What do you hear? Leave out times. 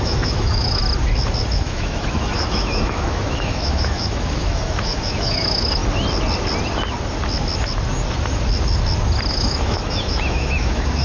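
Open-country ambience of insects chirping: a steady high trill and groups of short repeated chirps, with scattered bird calls and a low rumble beneath.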